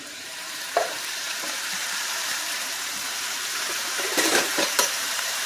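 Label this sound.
frying chicken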